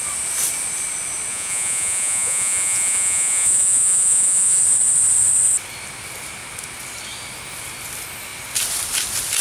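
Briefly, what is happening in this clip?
Forest insects singing: steady, high-pitched buzzing choruses that change abruptly in pitch and loudness several times.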